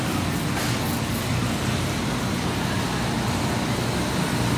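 Steady low rumble and hum of a large warehouse store's background noise, the ventilation and refrigerated meat cases running, with no distinct events.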